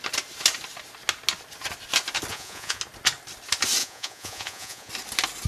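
Thin gold foil origami paper crinkling and crackling in the hands as it is creased and folded, a fast irregular run of crisp crackles. A duller knock comes near the end.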